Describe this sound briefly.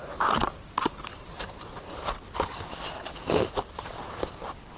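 Cardboard box of Winchester Super-X 20-gauge shotgun shells being opened by hand: crackling and scraping of the cardboard flaps, with small sharp clicks as the shells are handled inside.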